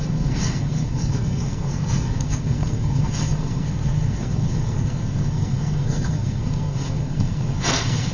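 Waterman fountain pen's stainless steel nib scratching lightly across paper as a line of handwriting is written, over a steady low hum. A brief, sharper tick comes about seven and a half seconds in.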